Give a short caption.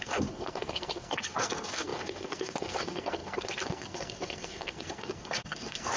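Crisp, flaky pastry crackling as it is broken apart and handled in plastic-gloved hands.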